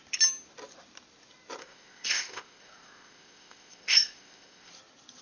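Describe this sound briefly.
Zippo windproof lighter lids flipped open and snapped shut over and over: a long series of sharp metallic clicks, some coming in quick pairs.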